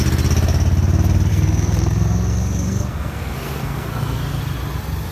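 Motorcycle engine running close by amid street traffic, stopping abruptly about two and a half seconds in and leaving a quieter background murmur.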